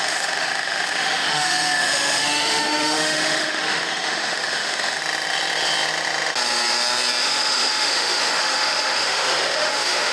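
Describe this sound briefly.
A gas-powered rotary rescue saw (cut-off saw) running hard and cutting through metal. Its engine note rises and sags again and again as the blade bites and eases off.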